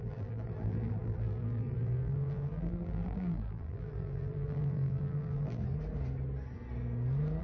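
Dune buggy engine running hard while driving over sand. Its pitch holds steady, then rises and drops off sharply about three and a half seconds in, and rises again near the end.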